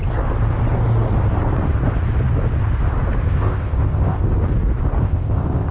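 Steady heavy wind buffeting on the microphone of a rider moving along on an electric moped, mostly a deep rumble.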